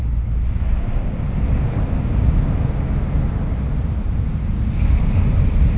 Beibin Park, Hualien City - Sound of the waves
Sound of the waves, Aircraft flying through
Binaural recordings
Zoom H4n+ Soundman OKM II
Hualian City, 花蓮北濱外環道